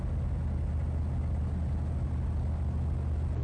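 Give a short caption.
Old rat rod truck's engine running loudly while driving, heard inside the cab with road and wind noise.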